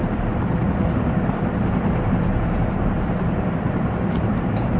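Steady low background rumble and hum with a faint constant tone, and a couple of faint ticks about four and a half seconds in.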